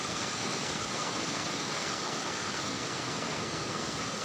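Loud steady rush of floodwater pouring into a hydroelectric power house's machine hall, with a faint steady high tone running through it.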